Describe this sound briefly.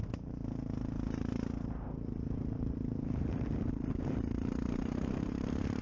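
Yamaha XT660X single-cylinder engine under way with a passenger aboard, the revs rising and falling through gear changes and throttle lifts several times, with wind rushing over the microphone.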